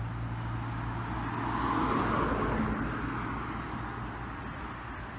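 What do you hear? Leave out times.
Road traffic passing close by: engine hum and tyre noise swell and fade as cars and a motor scooter go past.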